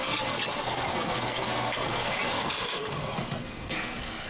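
Soda fountain pouring into a cup: a steady rushing hiss for about three seconds, then a shorter second pour.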